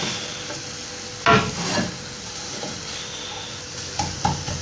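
Spatula stirring scrambled egg and onion in a nonstick pot over a low sizzle, with one sharp knock of the spatula against the pot about one and a half seconds in and a few lighter taps near the end.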